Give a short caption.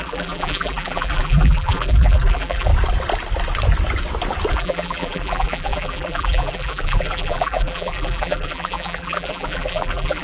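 Shallow stream trickling and splashing over rocks and leaf litter in a steady hiss.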